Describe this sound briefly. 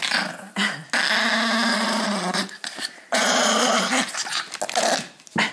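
Small dog growling in a string of bouts, two of them long and drawn out, as a hand reaches for the bone it is guarding: a warning growl of a dog guarding its bone from its owner.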